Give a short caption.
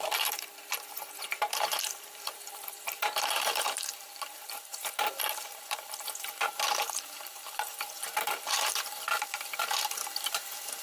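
Washing up by hand at a stainless steel sink: the tap runs steadily while pots, dishes and utensils clink and knock irregularly.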